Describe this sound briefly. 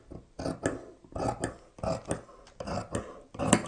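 Scissors cutting through knit fabric along a paper pattern: a run of irregular snips.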